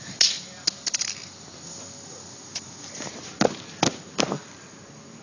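A few sharp clicks and knocks, the three loudest coming close together about three and a half seconds in, over a faint steady high chirring of crickets.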